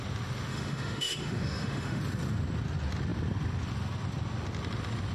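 Road traffic heard from a motorcycle riding through a traffic jam: a steady low rumble of engines and road noise, with a short high-pitched toot about a second in.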